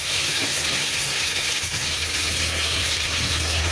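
Samosas deep-frying in hot oil in an iron kadhai: a steady sizzling hiss as they are turned slowly with a slotted spoon, with a low steady hum underneath. The samosas are nearly cooked and browning.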